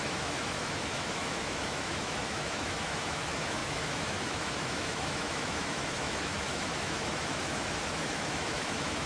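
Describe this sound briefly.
Steady rain falling, an even, unbroken rush that stays at the same level throughout.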